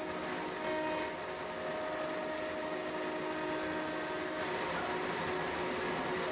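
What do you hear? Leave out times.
Blue Elephant 1530 ATC CNC router milling an aluminium sheet with a small end mill under coolant: a steady high whine over cutting noise.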